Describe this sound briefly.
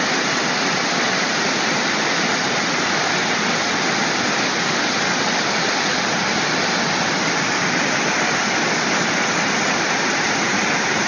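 Large plaza fountain's ring of vertical water jets splashing down into its basin: a steady, unbroken rush of falling water.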